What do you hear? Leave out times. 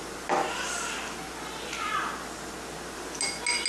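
Plastic spoon tapping and clinking against a glass parfait dish and a bowl while yogurt is scooped and added.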